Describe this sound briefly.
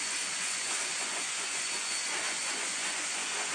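An electric motor blows air through a hose held against a thick dog coat: a steady rush of air with a thin high whine on top.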